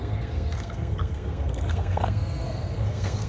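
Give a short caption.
Steady low rumble of wind buffeting the microphone, with a few faint clicks and ticks scattered through it.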